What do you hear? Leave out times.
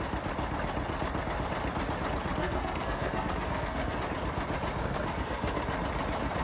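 Two-cylinder John Deere tractor engines running: the John Deere 730 diesel, cold and just belt-started, with the John Deere B still turning the flat drive belt.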